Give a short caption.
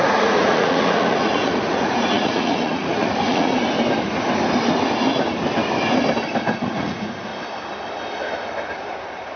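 Electric-hauled passenger train passing close by, its coaches' wheels running over the track.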